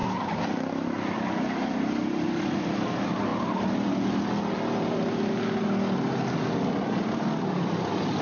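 Dirt-track race car engines running as a pack of cars laps the oval. Several engine notes overlap, their pitch sliding up and down as the cars come by and pull away.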